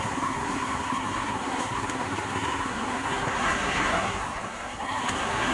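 Royal Enfield Himalayan single-cylinder engine idling with an even, rapid beat, warming up after a cold start.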